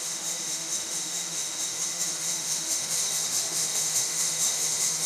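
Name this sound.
coffee roaster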